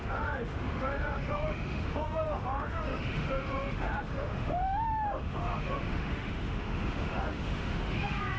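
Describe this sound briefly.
Steady wind rushing over the camera microphone under an open tandem parachute, with short voice-like exclamations breaking in over it throughout.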